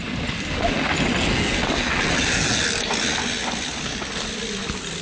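Mountain bikes passing on a dirt trail: rear freehubs ticking as the riders coast downhill, with tyres rolling on the dirt. The sound swells as they come past around one and a half seconds in, then eases off.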